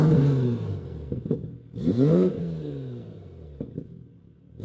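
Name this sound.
car exhaust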